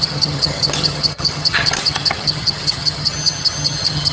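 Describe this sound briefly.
Steady, rapidly pulsing high-pitched insect trill, with a steady low rumble underneath.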